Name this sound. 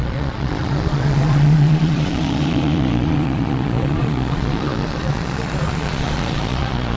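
vehicle engine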